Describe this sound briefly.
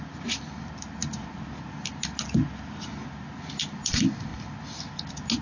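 Plastic building bricks being pressed together and handled by hand.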